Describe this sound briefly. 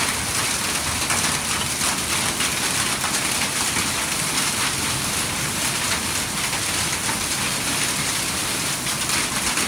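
Heavy rain pouring down steadily.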